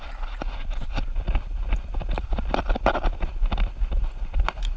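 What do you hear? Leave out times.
Handling noise from a camera strapped to a dog on the move: a steady low rumble with frequent clicks and knocks as the dog goes along the trail.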